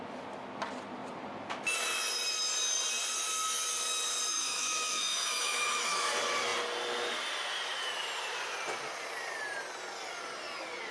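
Metal chop saw starting up and cutting an angled pie cut through 2.5-inch 304 stainless steel tubing, a loud steady whine with a hissing grind for about five seconds. The motor is then switched off and its whine falls in pitch for several seconds as the blade spins down. Two light clicks come just before it starts.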